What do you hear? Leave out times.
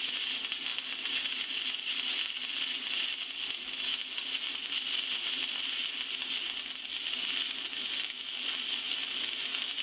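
Stick-welding arc from a 3/32-inch 7018 low-hydrogen rod at about 90 amps DC electrode positive on an AHP Alphatig 200X inverter welder, burning steadily as a bead is run: a soft arc.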